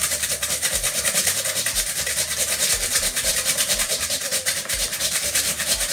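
Raw peeled potato grated on a stainless steel box grater into a plastic bowl: quick, steady rasping strokes.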